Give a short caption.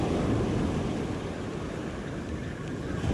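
Ocean surf breaking and washing up the sand close to the microphone, with wind noise on the mic.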